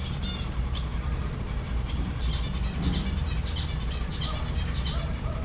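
Background animal calls: short high chirps repeating every half second to a second, with short lower notes between them, over a steady low rumble.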